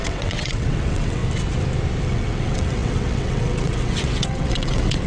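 Car driving, heard from inside the cabin: a steady low rumble of road and engine noise, with a few short high ticks.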